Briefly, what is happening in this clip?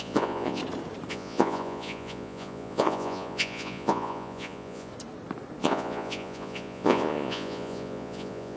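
Tennis rally on a hard court.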